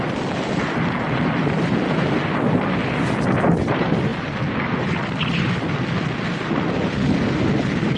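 Steady rush of wind buffeting an Insta360 X3 action camera's microphone during a fast powder-ski descent, with the hiss of skis through snow underneath.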